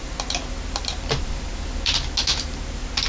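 Typing on a computer keyboard: a few scattered key clicks, then quicker runs of keystrokes in the second half.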